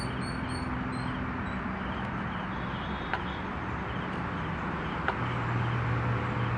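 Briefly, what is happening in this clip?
Outdoor ambience.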